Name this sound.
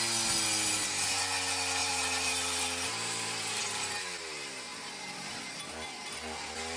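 chainsaw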